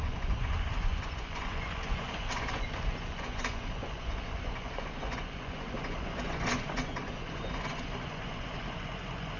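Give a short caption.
Sportsmobile van driving slowly over a dirt track, a steady engine and tyre rumble heard from a camera on its roof, with scattered clicks and knocks.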